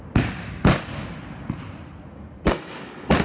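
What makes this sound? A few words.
fireworks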